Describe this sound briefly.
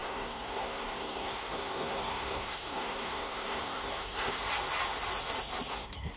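Airbrush spraying paint through netting held over a fishing lure.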